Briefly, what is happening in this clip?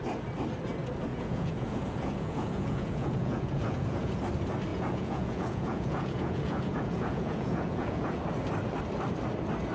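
Narrow-gauge passenger coaches rolling past close by.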